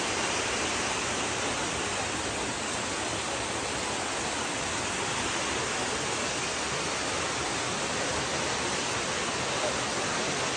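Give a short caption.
Fast river rapids rushing over boulders and through a bamboo fish-trap weir: a steady, unbroken noise of white water.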